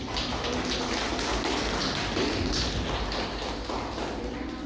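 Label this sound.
applause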